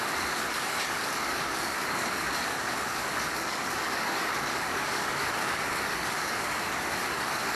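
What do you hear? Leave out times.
Heavy rain falling in a steady downpour.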